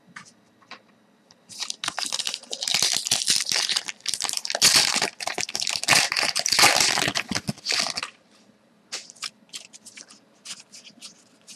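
A foil trading-card pack being torn open and crinkled by hand: a long run of crackling rips over several seconds, followed by light scattered clicks as the cards are taken out and handled.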